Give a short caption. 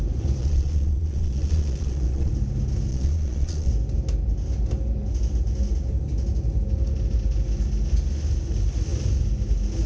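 A ship's engines and machinery running with a steady, heavy rumble and a low hum, with a hiss above it that swells and fades.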